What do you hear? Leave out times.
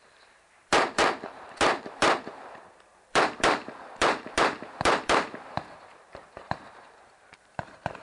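A shot timer gives one short start beep.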